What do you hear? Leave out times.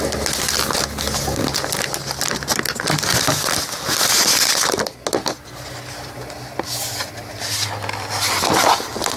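Plastic sleeve crinkling and tearing as a tablet is worked out of it by hand: irregular rustles and crackles.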